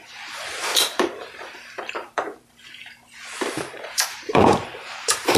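Beer being chugged from a can, with gulps and breaths and several sharp knocks. The loudest knock is a thump about four seconds in.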